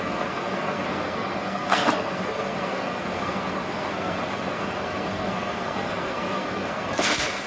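DC TIG welding arc on steel, run from a Multipro TIG 400D G-TY inverter welder at about 190 A with argon shielding gas, hissing steadily over a faint hum. Two sharp crackles break in, about two seconds in and again near the end, after which the sound drops a little.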